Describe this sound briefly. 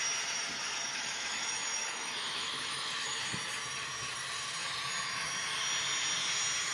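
Model gas turbine locomotive running steadily with a turbine whine and rushing hiss, its freight train's wheels clicking faintly over the rail joints.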